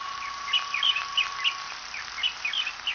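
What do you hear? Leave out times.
Small birds chirping in short scattered bursts.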